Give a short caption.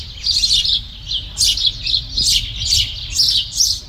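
Small songbirds chirping and singing: a dense run of short, high notes with brief pauses, over a low rumble.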